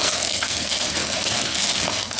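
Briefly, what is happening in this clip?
Gloved hand mixing julienned radish and green onions through wet red chili kimchi seasoning in a plastic basin: a continuous, irregular wet rubbing and rustling.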